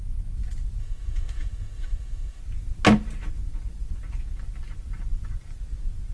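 A steady, deep low-frequency hum, the rumble that the recordist believes is human-made and not natural. About three seconds in comes one sharp knock, with a fainter click near the end and a few faint ticks.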